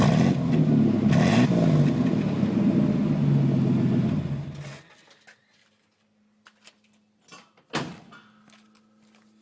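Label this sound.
car exhaust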